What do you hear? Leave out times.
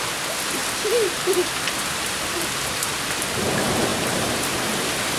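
Heavy rain pouring steadily in a thunderstorm, a dense even hiss with drops tapping on nearby surfaces.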